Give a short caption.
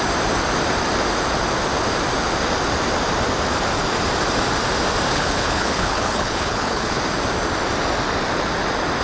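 Wind rushing over the onboard camera of a Phantom FX61 flying wing in flight.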